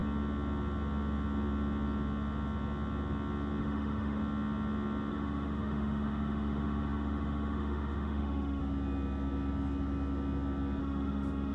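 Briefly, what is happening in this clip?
Airbus A320 cabin noise in the climb after takeoff.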